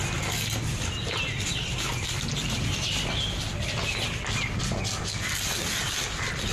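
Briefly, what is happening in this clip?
Puppies eating from foil bowls: scattered small clicks of chewing, lapping and muzzles knocking the foil, with short high chirps over it.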